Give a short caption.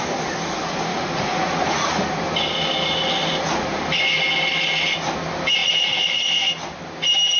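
CNC lathe cutting a brass workpiece.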